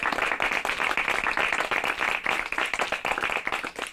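Audience clapping, the claps thinning out in the last second and dying away.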